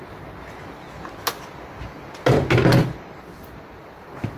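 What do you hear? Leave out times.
Einhell cordless hedge trimmer being set down on a stone tabletop.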